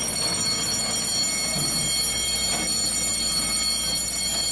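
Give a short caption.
Miniature ride train running on its track, heard from on board.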